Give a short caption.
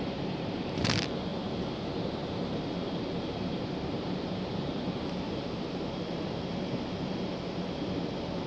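Steady engine and road noise inside a 2018 Gillig Low Floor transit bus under way.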